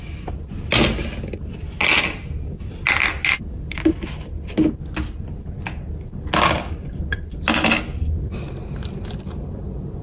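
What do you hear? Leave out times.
Small clear plastic bags of kit parts being torn open and crinkled by hand, with scattered light clicks of small plastic parts and screws set down on a table.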